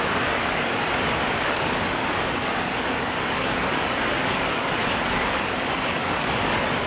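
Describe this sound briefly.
Steady rushing noise of a multirotor drone's spinning propellers and motors, picked up by its own onboard camera, with a faint steady hum under it.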